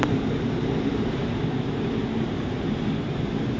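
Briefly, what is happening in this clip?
Steady low wind rumble on the phone's microphone at the top of a lighthouse.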